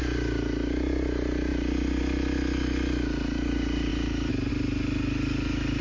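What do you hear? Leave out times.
Off-road motorcycle engine running as it rides a trail, its pitch rising and falling repeatedly with the throttle.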